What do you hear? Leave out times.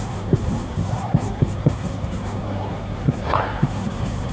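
Marker pen writing on a whiteboard: faint, irregular taps and short strokes as the word "Moreover" and a symbol are written.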